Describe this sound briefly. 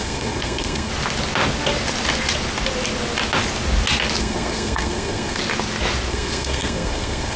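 Irregular light clicks and taps of a small screwdriver working at the clips that hold a laptop LCD panel's flex cable.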